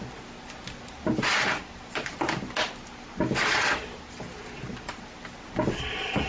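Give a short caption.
Gloved hands pressing and rubbing a gritty bath bomb mix into a 3D-printed plastic mold: three short scraping pushes.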